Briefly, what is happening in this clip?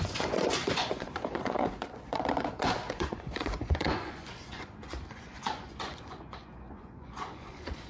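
Plastic takeout packaging crinkling and rustling in irregular bursts as it is handled and unwrapped, with sharp clicks and knocks from a clear plastic takeout container and its lid.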